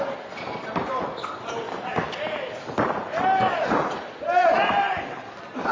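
Basketball bouncing and knocking on the court during live play, with short pitched calls from players' voices between the knocks.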